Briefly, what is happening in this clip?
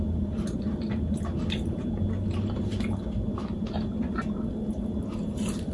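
Close-up eating sounds: biting and chewing soft pan-fried bean-sprout pancake, with scattered small clicks of wooden chopsticks against a ceramic bowl, over a steady low hum.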